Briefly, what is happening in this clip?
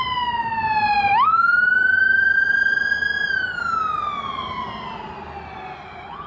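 Fire apparatus siren wailing. Each cycle climbs quickly.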